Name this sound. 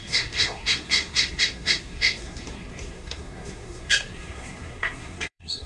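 bird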